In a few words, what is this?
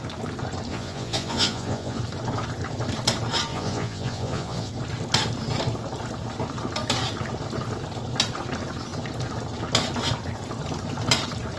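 spoon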